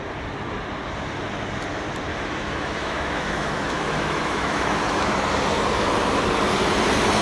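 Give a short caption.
Airbus A220-300's Pratt & Whitney PW1500G geared turbofans running at taxi power as the airliner rolls past.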